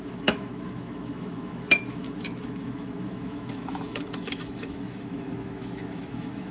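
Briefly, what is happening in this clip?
A metal spoon clinking and scraping against a ceramic bowl as yogurt is mixed, with scattered sharp knocks from kitchen items being handled.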